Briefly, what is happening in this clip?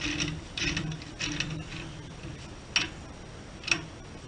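A four-jaw scroll chuck on a wood lathe being tightened onto a small wooden block with its chuck key: sharp metal clicks.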